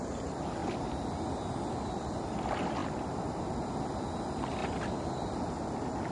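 River water flowing steadily, with a few faint splashes from someone wading into the shallows.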